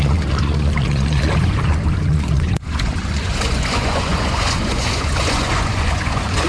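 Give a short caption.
Steady low rumble of seaside ambience: wind on the microphone and sea water washing against the rocks of a breakwater.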